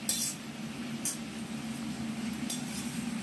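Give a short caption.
Metal spoon scraping and clinking against a steel karahi, scooping freshly fried rice grains out into a steel plate, in two runs of quick strokes. A steady low hum runs underneath.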